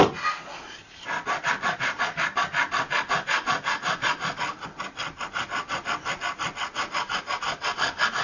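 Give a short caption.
Sanding block rubbed in rapid back-and-forth strokes over the wooden stringers and bulkhead edges of a model boat hull frame, fairing the stringers to the bulkhead lines.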